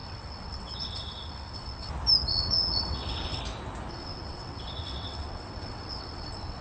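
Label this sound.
rain and bird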